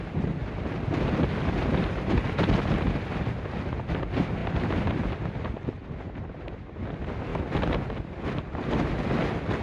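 Storm-force gale buffeting the microphone: a dense rushing wind noise that swells and eases in gusts, easing a little around the middle before building again near the end.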